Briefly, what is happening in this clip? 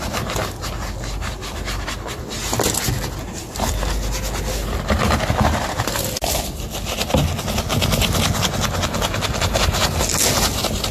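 Detail Factory ultra-soft detailing brush scrubbing foam on a plastic honeycomb bumper grille.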